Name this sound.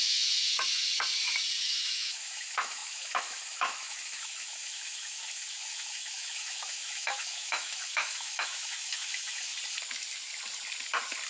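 wood knocking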